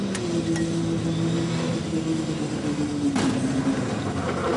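Demolition-derby car engines running steadily as the cars drive across a grass field, with one sharp knock about three and a half seconds in.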